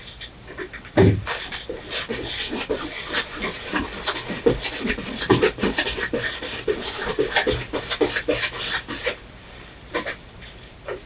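Bristle brush scrubbing and dabbing thick oil paint onto canvas: a quick, irregular run of short scratchy strokes. A single knock comes about a second in.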